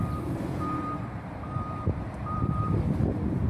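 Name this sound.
forklift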